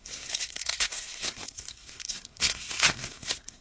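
Foil wrapper of a trading-card pack being torn open and crinkled: a crackly rustle with several sharp, louder rips, dying away shortly before the end.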